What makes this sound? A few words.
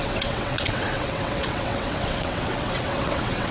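eating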